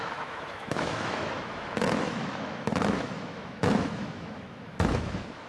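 A series of aerial firework shells (bombe da tiro) bursting overhead, about one sharp bang a second, six in all, each trailing off before the next.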